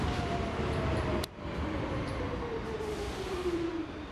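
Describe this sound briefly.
R46 subway train arriving and braking into a station. Its traction motors whine in a single tone that falls slowly from high to low as the train slows, over a steady loud rumble of wheels on rail.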